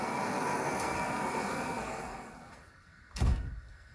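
MAP gas hand torch burning with a steady hiss, heating a cast-iron exhaust manifold. The flame dies away about two and a half seconds in, and a single sharp clank follows near the end.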